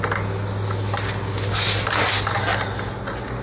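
Light metallic clicks and scraping of a 10mm spanner working the rear brake master cylinder pushrod on a dirt bike, turning it to lower the brake pedal, with a short rasping stretch about halfway through. A low steady hum runs underneath.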